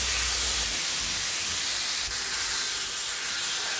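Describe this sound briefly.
Marinated chicken breasts sizzling on a hot ridged grill pan over high heat: a steady hiss that starts suddenly as the meat goes into the pan.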